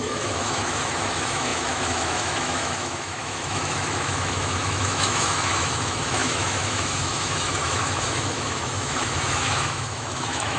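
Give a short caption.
Thick chicken curry gravy bubbling and sizzling in a nonstick wok as it reduces, stirred with a spatula.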